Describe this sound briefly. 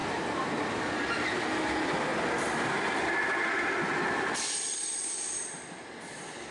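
JR Kyushu 811 series electric multiple unit pulling out and rolling past at low speed, its wheels rumbling on the rails with high, thin wheel squeal coming and going.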